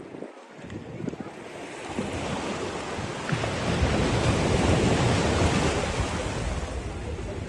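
Sea surf on a beach: a wave rushing in and washing up the sand, swelling over a few seconds and then ebbing away.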